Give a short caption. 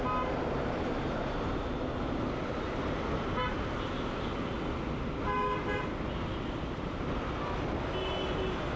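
Wind rushing over the microphone and road noise of a motorcycle riding in traffic.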